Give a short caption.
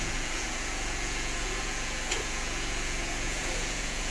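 Haier microwave oven running with its outer casing removed: a steady electrical hum.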